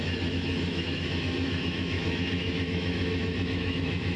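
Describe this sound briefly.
Amtrak diesel-hauled passenger train moving slowly past, its locomotive engine running steadily.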